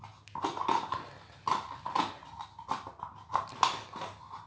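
Thin plastic bottle bottom crinkling and scraping as white cement and water are mixed into a paste in it: a quick, irregular run of rustles and scrapes.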